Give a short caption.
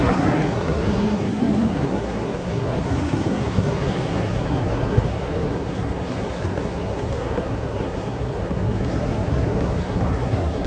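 Motor yachts running past at cruising speed: a steady rush of engine noise and wake on the water, with wind buffeting the microphone.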